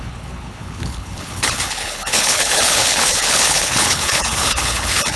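A shopping cart pushed out across a wet parking lot in the rain: a loud, steady hiss of rain and wheel noise that comes up suddenly about one and a half seconds in, over a low hum before it.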